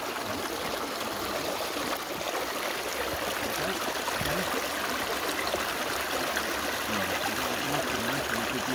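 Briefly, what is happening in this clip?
Shallow stream running and trickling over rocks close by, a steady rush of water.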